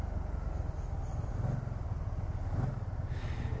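Can-Am Spyder RT's Rotax 990 V-twin engine running under way at low speed, a smooth, steady low drone whose pitch briefly rises twice. A short hiss comes near the end.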